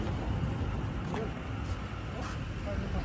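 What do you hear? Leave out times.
Steady low rumble of a motor scooter's engine and road noise while riding along a rough dirt road.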